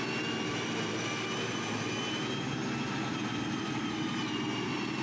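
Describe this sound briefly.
Caterpillar motor grader's diesel engine running under load while it blades loose dirt, a steady low hum with a high whine that slowly rises and falls.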